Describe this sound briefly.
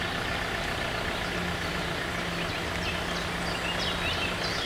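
Songbirds chirping and singing over a steady, low engine hum.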